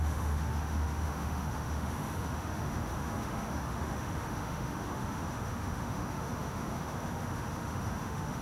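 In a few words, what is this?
cricket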